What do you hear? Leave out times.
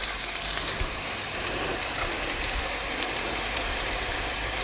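Quince slices sizzling steadily as they fry in melted fat in a frying pan, with a few faint clicks over the sizzle.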